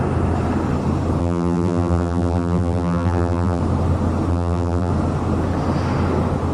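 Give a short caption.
Two-car electric train creeping into the platform and standing there, with a steady low hum from its onboard equipment.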